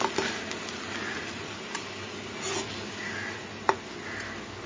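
Chana dal and bottle gourd curry sizzling in a kadhai, with a steady hiss, as a spatula stirs it. The spatula clicks against the pan about four times.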